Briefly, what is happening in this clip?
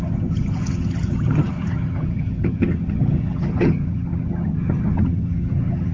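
Boat's engine running at a steady low hum.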